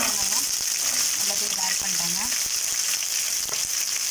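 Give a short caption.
Chopped onions frying in hot oil in a stainless steel kadai.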